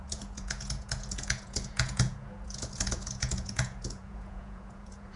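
Typing on a computer keyboard: irregular runs of keystroke clicks with short pauses, over a faint steady low hum.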